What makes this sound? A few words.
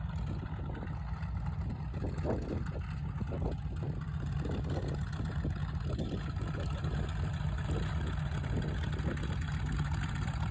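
aircraft engine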